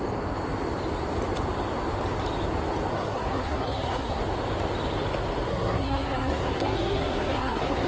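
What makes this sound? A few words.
train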